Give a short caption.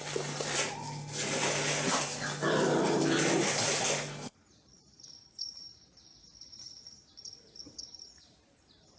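Shar-pei puppies barking at a toy tarantula, over a steady low hum.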